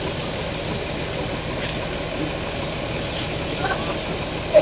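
Mercedes-Benz coach's diesel engine idling, a low even rumble, with a brief short sound about four and a half seconds in.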